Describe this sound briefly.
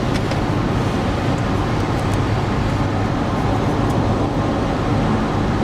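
Steady highway road noise inside the cabin of a 2003 Acura MDX cruising on the interstate: an even rush with a low hum.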